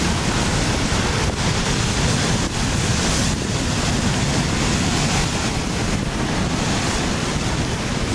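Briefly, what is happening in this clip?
Ocean surf breaking and washing over a rocky shore, with wind buffeting the microphone; a steady, unbroken rush.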